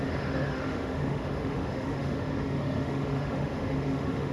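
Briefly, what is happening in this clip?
Steady rumbling noise of a foundry furnace and the flames as molten bronze is poured into a bell mould, over a constant low hum. Brief high, whistle-like tones come and go several times.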